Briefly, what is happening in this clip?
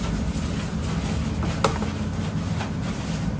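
Honeycomb kraft paper wrap rustling and crinkling as it is handled and tucked around tin cans in a cardboard box.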